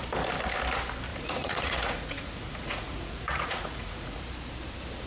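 Typing on a computer keyboard: quick runs of keystrokes in the first two seconds, then a couple of single key presses about three and a half seconds in.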